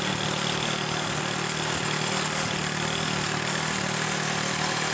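Small motorcycle engine running steadily while riding, over a steady rush of wind and road noise.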